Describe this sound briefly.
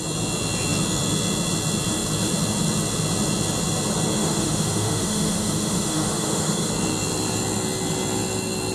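Ultrasonic cleaning bath running while a small pump circulates water through a bottle standing in the bath: a steady hiss and churn of water with several steady high tones.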